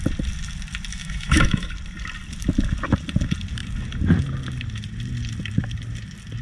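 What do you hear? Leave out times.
Underwater recording of a Cobra 90 speargun firing.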